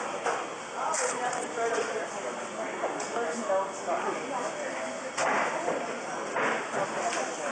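Low, indistinct talking voices, with two sharp taps a little over a second apart in the second half.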